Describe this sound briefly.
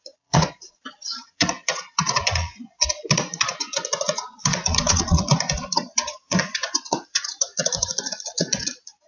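Typing on a computer keyboard: quick runs of keystrokes broken by short pauses.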